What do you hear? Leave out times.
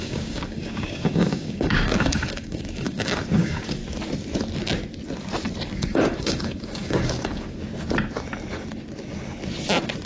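Hands working an airbag wiring connector through the fabric cover of a 2019 Ford Interceptor driver's seat: irregular knocks, thunks and rustling of fabric and plastic, with a few sharper clicks.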